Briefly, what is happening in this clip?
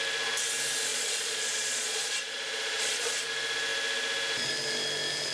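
Belt grinder running with a steel sword blade pressed against the abrasive belt: a steady rasping grind over a whine from the machine.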